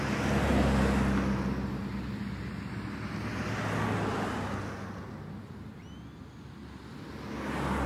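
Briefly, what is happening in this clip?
City street traffic: cars passing one after another, each swelling and fading with a low engine hum under the tyre noise, three passes in all.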